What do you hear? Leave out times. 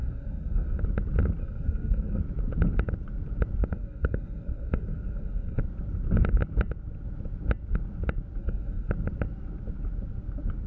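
4x4 driving slowly over a rough dirt forest trail, heard from inside the cab: a steady low engine and road rumble with frequent sharp knocks and rattles as it bounces over the uneven ground.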